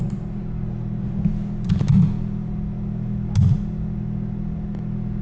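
Three computer keyboard key presses, the middle one the loudest, over a steady low hum.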